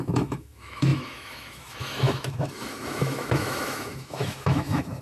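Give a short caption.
Handling noise from the plastic case of a Sealody SSA60 soldering station being turned over by hand on a wooden bench: scattered light clicks, taps and rustling.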